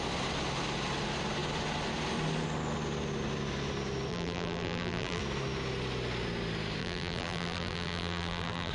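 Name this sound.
tractor engine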